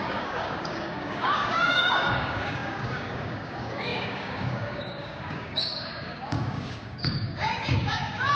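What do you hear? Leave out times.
Basketball dribbled on a hardwood gym floor, a run of low thumps echoing in a large hall, mixed with players' and spectators' voices.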